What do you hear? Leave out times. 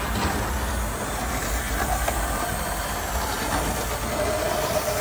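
Small OO gauge model tank locomotive running along sectional track, its electric motor whirring steadily with faint clicks from the wheels on the rails.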